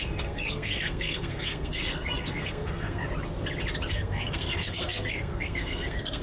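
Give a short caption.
A flock of budgerigars chattering continuously: many short, high chirps overlapping, with busier spells now and then.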